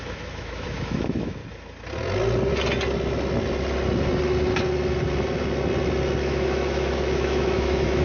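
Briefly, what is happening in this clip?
John Deere 310SE backhoe loader's 4.5-litre four-cylinder turbo diesel running steadily while the backhoe boom and bucket are worked on the hydraulics.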